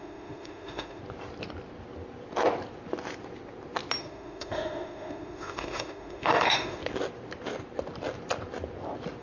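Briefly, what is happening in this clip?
Eating sounds: a fork tapping and scraping on a plastic divided food tray, mixed with short crunches of food. There are about four louder clicks spread through, with fainter ticks between them.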